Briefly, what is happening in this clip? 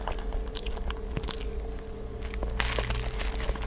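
Close-miked mouth sounds of eating a soft layered cream cake: biting and chewing with many small clicks.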